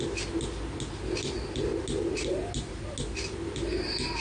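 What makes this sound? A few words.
wood-burning pen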